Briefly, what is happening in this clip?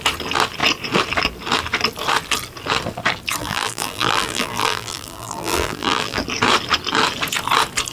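Close-miked chewing of crisp, red-seasoned vegetable kimchi.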